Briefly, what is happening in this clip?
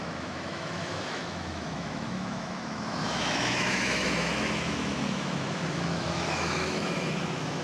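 Road traffic.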